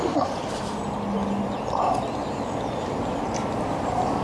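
Lakeside outdoor ambience: a steady hiss of wind and background noise with a faint low hum, and two brief faint call-like sounds, one about half a second in and one about two seconds in.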